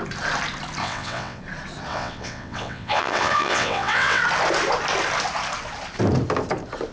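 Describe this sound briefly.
Water splashing and sloshing as someone wades barefoot through a flooded floor.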